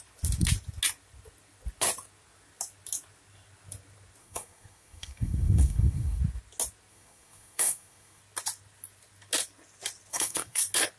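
Plastic screen bezel of an Acer Aspire laptop being pressed along its edges and snapped back onto the lid: a string of small, irregular plastic clicks. There is a low handling thump about half a second in and a longer low rumble around the middle.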